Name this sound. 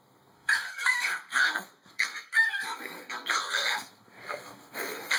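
dog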